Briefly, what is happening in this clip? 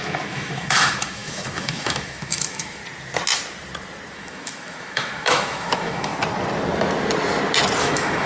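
Small screws being driven back into a laptop's plastic bottom cover with a hand screwdriver: scattered sharp clicks and ticks of the screwdriver tip and screws, with faint scraping between them.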